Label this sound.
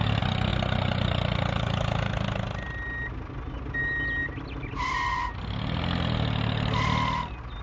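tractor engine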